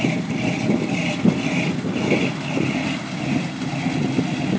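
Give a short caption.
Old pickup truck's engine running steadily as the truck ploughs through a deep, water-filled mud hole.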